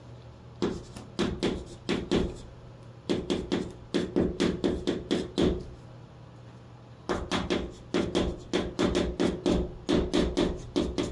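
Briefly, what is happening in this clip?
Chalk writing on a chalkboard: a quick run of short, sharp taps and scrapes, one for each stroke of the handwriting, in three bursts with short pauses between.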